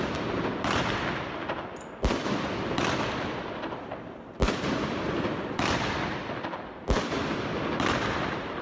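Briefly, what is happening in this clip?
Gemstone Fireworks 'Bullfighter' multi-shot firework cake firing shot after shot.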